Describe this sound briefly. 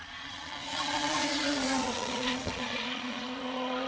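Rally car engine at high revs going past, its note dropping in pitch as it passes.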